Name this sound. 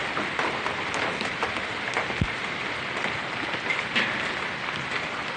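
background noise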